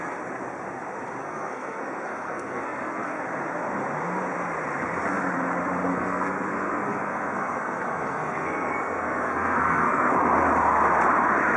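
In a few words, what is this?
steam locomotive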